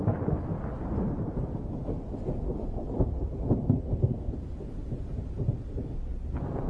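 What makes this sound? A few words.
thunder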